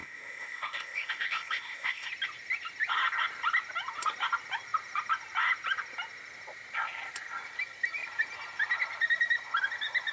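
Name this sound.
rifle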